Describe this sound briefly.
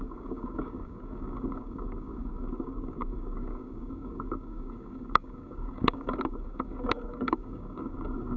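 Wheels rolling down a gravel mountain track, a steady rumble and rattle heard from a camera on the moving vehicle.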